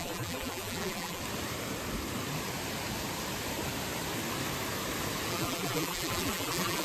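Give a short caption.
Steady rushing of running water, an even hiss with no pauses.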